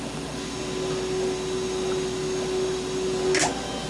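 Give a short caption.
OTIMA SAB11237 PTZ speed dome camera's pan/tilt motor whining steadily as the camera head turns under the dome.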